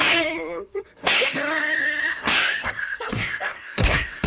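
Fight slaps and punches: about six sharp smacks, roughly one a second, with wordless yells and cries between them, the last two landing as heavy thuds.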